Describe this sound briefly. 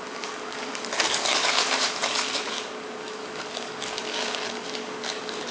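Small plastic clicks, taps and rustles as a rubber-band loom and its hook tool are handled and bands are stretched over the pegs.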